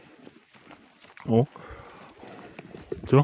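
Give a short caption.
Footsteps crunching and rustling through dry leaves and undergrowth in an irregular walking rhythm, with faint low voices murmuring now and then.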